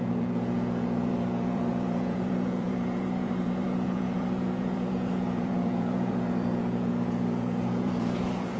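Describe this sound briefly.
A steady low hum of several tones, like an appliance or ventilation unit running.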